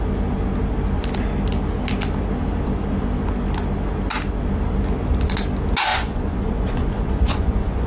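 Scattered light clicks and taps of makeup containers and tools being handled, about nine in all, the loudest about six seconds in, over a steady low hum.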